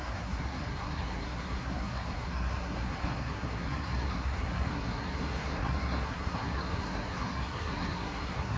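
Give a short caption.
Fountain water running down a stone cone into a shallow pool, a steady wash of splashing water over a low rumble.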